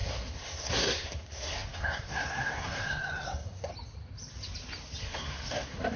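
A rooster crowing once, a single drawn-out call of about a second and a half, after a short noisy rustle about half a second in.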